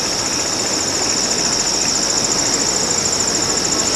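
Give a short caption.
A steady high-pitched chorus of crickets and other insects, continuous and faint.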